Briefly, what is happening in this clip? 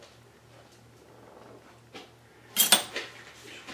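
Metal tools being handled on a lathe.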